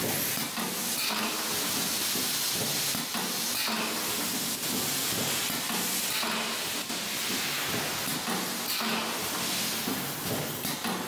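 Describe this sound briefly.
PM 190H2L vertical sachet packing machine running.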